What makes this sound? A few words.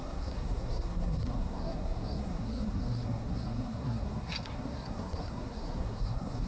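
cricket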